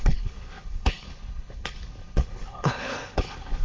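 A string of dull thumps from bouncing on a trampoline mat and hitting a large inflatable play ball, about seven in four seconds at an uneven pace.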